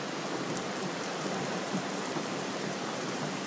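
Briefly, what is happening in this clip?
Steady rushing wash of a flooded, muddy river in spate mixed with heavy typhoon rain.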